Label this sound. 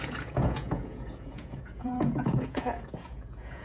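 pouring water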